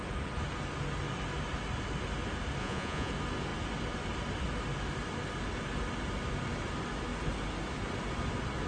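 Avanti West Coast Class 390 Pendolino electric train pulling out of the terminus at low speed: a steady rumble of wheels on the rails with a faint steady whine.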